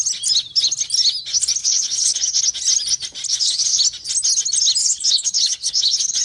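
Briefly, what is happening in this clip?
Dense, continuous high-pitched twittering and chirping of sunbirds, played as a lure call (suara pikat) to draw wild sunbirds in.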